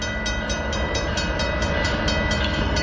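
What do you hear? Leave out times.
Diesel freight locomotive's multi-tone air horn sounding for a level crossing.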